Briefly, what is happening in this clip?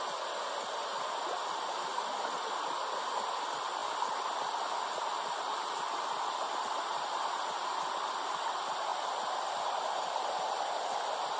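Steady, even whooshing noise of a womb-sound track for settling babies, with no heartbeat or other rhythm in it.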